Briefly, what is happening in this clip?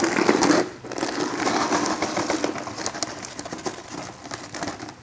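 Plastic snack bag crinkling as it is handled.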